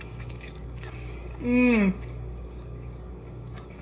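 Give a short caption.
A woman chewing a bite of avocado toast.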